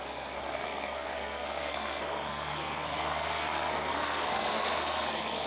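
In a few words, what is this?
light aircraft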